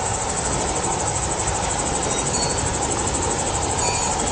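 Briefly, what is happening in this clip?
Crickets chirping at night.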